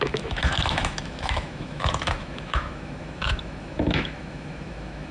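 Raw snow crab's shell cracking and snapping in a run of irregular sharp clicks as the top shell is pried away from the body, stopping a little before the end.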